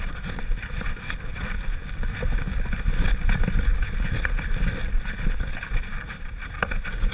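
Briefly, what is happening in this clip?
Muffled, jittery rumbling and rubbing of a GoPro camera jostling on a walking dog's back, with wind on the microphone.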